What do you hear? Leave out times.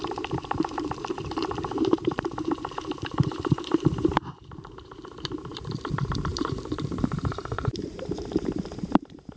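Muffled underwater rumble with gurgling water and bubbles, as picked up by a camera's microphone below the surface. The sound breaks off briefly several times and comes back.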